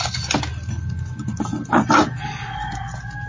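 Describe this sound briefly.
Metal clicks and knocks as a washing machine motor's shaft and its tight-fitting parts are handled and pressed together by hand.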